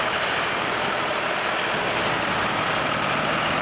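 Farm tractor engine running steadily as it pulls a hayride wagon past, growing a little louder in the second half.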